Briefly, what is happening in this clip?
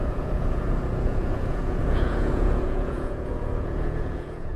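KTM RC 200's single-cylinder engine running steadily under way, with wind noise rushing over the microphone.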